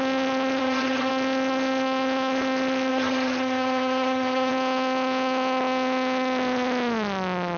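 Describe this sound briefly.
Electric motor and propeller of a Parkzone T-28 RC plane in flight, heard from a camera on board.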